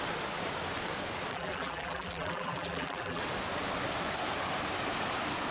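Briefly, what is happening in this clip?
Steady rush of a shallow rocky brook flowing over stones.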